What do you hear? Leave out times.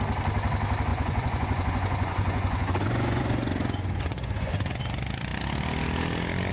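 Yamaha Wolverine 450 ATV's single-cylinder four-stroke engine running.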